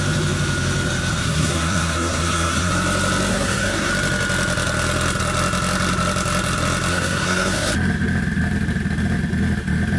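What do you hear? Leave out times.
Turbocharged Honda K20 four-cylinder in an Acura Integra, running loud and steady on one of its first starts after the build.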